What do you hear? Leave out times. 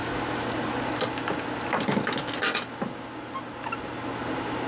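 Steady mechanical hum, like a fan or air conditioner running.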